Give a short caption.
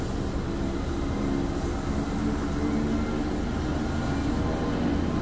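AgustaWestland police helicopter running on the ground with its rotor turning.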